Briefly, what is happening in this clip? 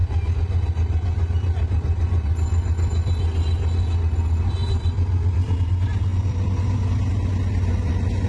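Diesel-electric locomotive engine running as it pulls slowly past, a deep rapid throb.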